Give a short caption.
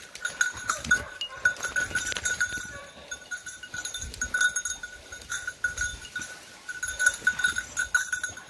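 A bird dog's collar bell ringing, jingling irregularly as the dog hunts through thick cover. Crackling brush and footsteps through undergrowth run under it.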